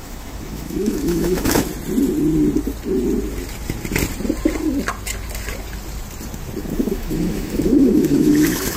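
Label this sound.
pigeon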